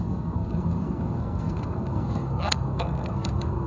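Car's engine and tyre road noise heard from inside the cabin while driving, a steady low rumble with a few faint clicks.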